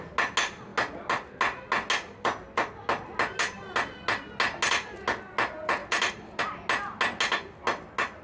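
Blacksmith's hand hammer striking white-hot iron on an anvil in quick, even blows, about three to four a second. This is forge welding: the iron is hammered at welding heat to fuse the pieces together.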